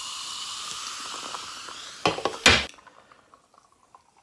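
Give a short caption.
Diet ginger ale poured from a can into a glass jar of ice, fizzing.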